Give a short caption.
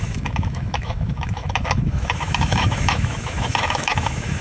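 Mountain bike riding down a rocky trail: the tyres knock and scrape over rock and the bike rattles, giving an irregular clatter of sharp knocks.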